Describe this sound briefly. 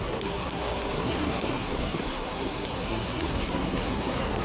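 Steady rush of ocean surf and wind on a beach, with scattered faint light ticks.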